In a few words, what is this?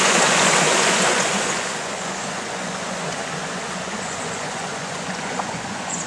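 waterfall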